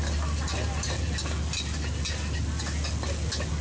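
Metal spatula scraping and striking a steel wok as rice is stir-fried, with sharp scrapes two to three times a second over a steady low hum.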